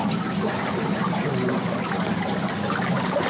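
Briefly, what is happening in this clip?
Sea otter paddling and splashing in calm water beside a boat, making light splashes and trickling.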